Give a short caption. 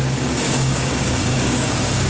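Spicy rockfish stew boiling hard in a wok on a gas burner, over a steady low mechanical hum.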